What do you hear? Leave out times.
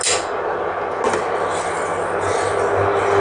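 Metal spoon stirring hot thickened milk in a stainless steel pot, knocking and scraping against the pot's side in a few sharp clinks.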